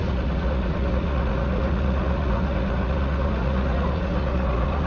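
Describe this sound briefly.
A fishing boat's engine running steadily with a deep, even drone.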